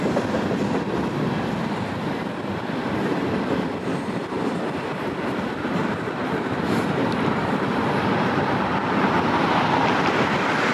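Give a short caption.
Union Pacific freight train's cars (tank cars, empty bulkhead flatcars and autoracks) rolling past, steel wheels running on the rails in a steady rumble.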